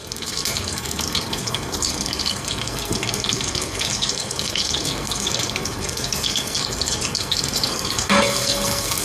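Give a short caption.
Sliced onions go into hot oil in a metal pot and fry with a steady sizzle and many small crackles.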